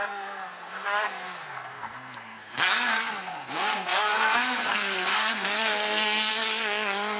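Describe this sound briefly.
N1-class rally cars at full effort on a gravel stage: engines revving hard, pitch climbing and dropping sharply with gear changes and lifts. It comes as several short passes cut one after another.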